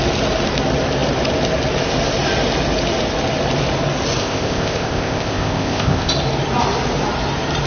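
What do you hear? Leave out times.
Intestines sizzling steadily on a wire grill over charcoal, with a few light clicks of tongs and scissors against the grill, over a steady low hum.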